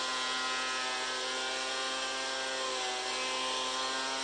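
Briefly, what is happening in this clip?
DeWalt benchtop thickness planer running, its motor and cutterhead giving a loud, steady whine.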